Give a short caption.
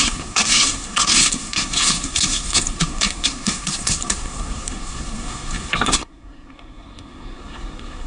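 Wood fire embers crackling, with frequent sharp pops and snaps.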